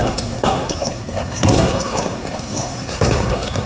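Jabs landing on a heavy punching bag: four sharp thuds, unevenly spaced, the last after a longer gap.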